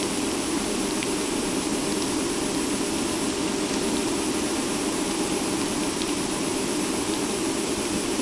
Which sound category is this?
Soundscapes > Nature